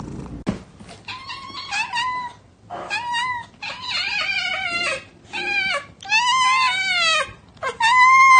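Siamese cat meowing over and over from about half a second in: a run of about seven drawn-out calls, each rising and falling in pitch.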